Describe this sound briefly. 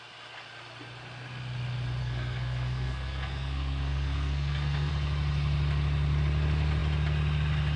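Log truck engine running steadily at an even low pitch.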